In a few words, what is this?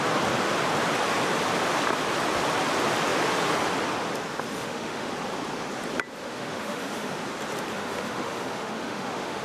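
stream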